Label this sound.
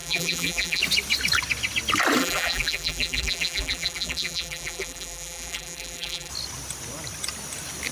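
fishing reel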